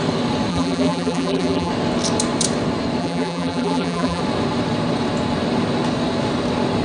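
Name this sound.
lathe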